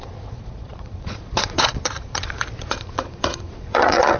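A spoon spreading dry cake mix over a parchment-paper liner in a cast-iron Dutch oven: scattered short scrapes and paper rustles, with a louder burst of crinkling and scraping near the end.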